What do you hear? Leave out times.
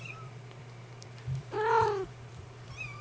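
Cats meowing among a mother cat and her young kittens.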